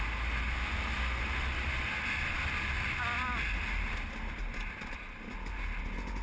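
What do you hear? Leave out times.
Yamaha YZ250 two-stroke dirt bike engine running under way on a trail, heard from on board, its revs rising and falling with the throttle.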